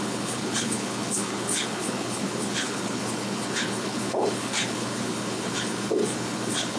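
Wet hands squeezing and pressing soft kebab mixture onto a flat metal skewer: faint sticky clicks and squelches, with two louder, lower squishes about four and six seconds in.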